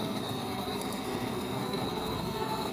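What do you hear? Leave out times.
Handheld gas blowtorch screwed onto a canister, burning steadily with its flame on a brass brake-line fitting.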